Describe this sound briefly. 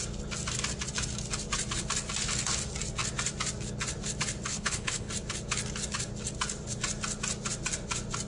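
Seasoning shaken out of a shaker bottle onto a steak: a fast, uneven run of small rattles and ticks, with a few louder knocks of the bottle.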